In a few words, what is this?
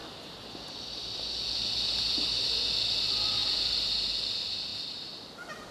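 birds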